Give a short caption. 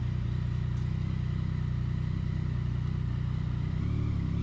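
Yamaha FZ-09's three-cylinder engine running on the move.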